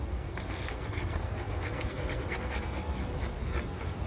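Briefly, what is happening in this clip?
A steady low rumble.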